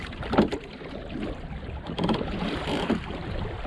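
Wooden sailing kayak's hull slapping and splashing through choppy wake waves while quartering a jet ferry's wake, with wind on the microphone. The sharpest slap comes about half a second in, and a few smaller ones follow.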